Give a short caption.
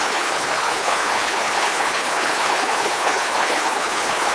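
Waterfall: water pouring and splashing in a steady, even rush, more hiss than deep rumble, with no breaks or changes.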